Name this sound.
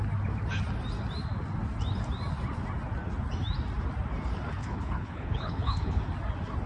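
bird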